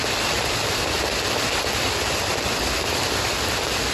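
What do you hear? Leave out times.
Steady pouring rain: an even hiss with a few scattered faint ticks.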